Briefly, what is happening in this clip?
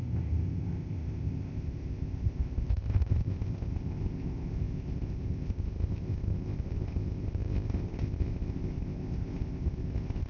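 Boeing 787-8 cabin noise on the landing roll just after touchdown.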